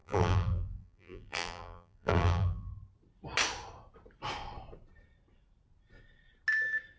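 Explosive single-arm push-offs against a steel rack bar: about six sharp slapping thuds roughly a second apart as the hands strike and push off the bar. Near the end an interval timer gives three short countdown beeps a second apart.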